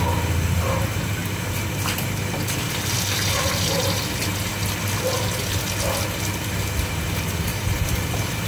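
Water from a garden hose running and splashing as a small dog is rinsed, with a brief stronger hiss of spray about three and a half seconds in.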